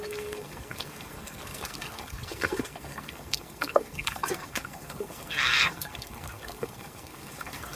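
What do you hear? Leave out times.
Sea water trickling and lapping among shoreline rocks.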